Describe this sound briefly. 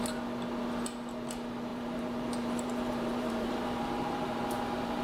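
Steady electric-motor hum from shop machinery.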